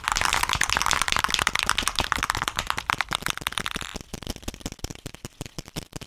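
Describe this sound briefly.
Aerosol spray-paint can being shaken.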